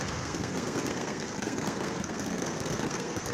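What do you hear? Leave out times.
Aerial firework shells bursting overhead in a dense, continuous barrage of bangs and crackle.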